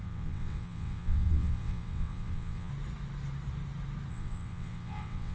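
Steady low rumble of a car's engine and the surrounding traffic, heard from inside the car's cabin, with a louder low surge about one and a half seconds in. Near the end there is a brief high pitched sound.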